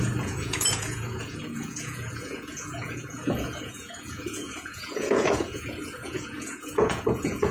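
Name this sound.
wrench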